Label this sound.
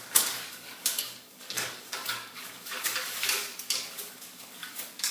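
zip ties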